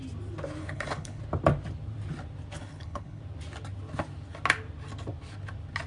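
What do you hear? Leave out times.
Hands handling the rigid cardboard packaging of a phone's presentation box: scattered light taps, knocks and rustles as a cloth pouch, a red box and the inner tray are lifted and moved, over a low steady hum.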